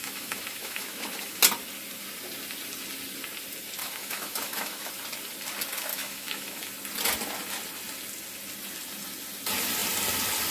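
Chicken and onions faintly sizzling in an enamelled cast-iron pot, with two sharp clicks; the sizzle gets louder near the end.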